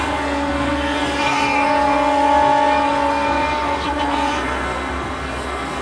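A train horn sounds one long steady blast, ending about four seconds in, over the low rumble of passenger coaches running on the track.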